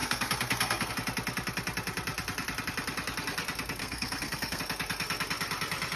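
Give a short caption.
Excavator-mounted hydraulic breaker hammering a concrete slab with rapid, steady blows.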